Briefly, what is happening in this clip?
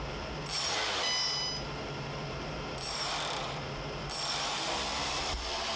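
Two electric RC boat motors sharing a single 120-amp ESC, spinning 3D-printed screw propellers out of the water.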